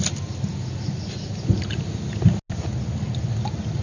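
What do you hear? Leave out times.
Trapped fish wriggling and flapping in shallow muddy water and on wet mud, making scattered small wet slaps and splashes over a steady low background noise.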